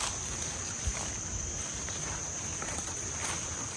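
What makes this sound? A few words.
insects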